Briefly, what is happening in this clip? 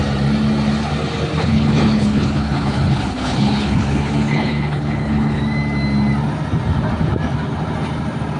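Caterpillar 320C hydraulic excavator's diesel engine running steadily under work.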